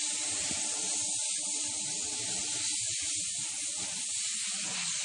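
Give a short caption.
CNC router spindle running at high speed while its bit cuts into pink foam board, making a loud, steady hiss.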